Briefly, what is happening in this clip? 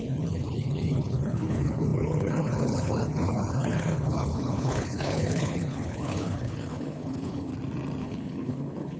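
Several racing lawn mowers' engines running hard together, their pitch rising and falling as they race around the track.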